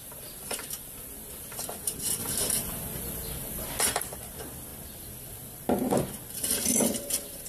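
Hand tool and parts clinking and knocking against a sheet-metal control box while its circuit board is worked on: a few faint clicks, one sharp clink about three and a half seconds in, then a cluster of knocks and ringing clinks a couple of seconds later.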